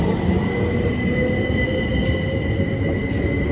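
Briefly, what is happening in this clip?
Southeastern Class 377 Electrostar electric multiple unit moving off along the platform. Its traction motors whine, rising slowly in pitch as it gathers speed, over a steady high squeal and the rumble of the wheels on the rails.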